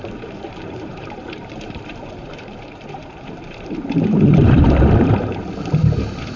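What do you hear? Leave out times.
Scuba regulator exhaust bubbles heard underwater.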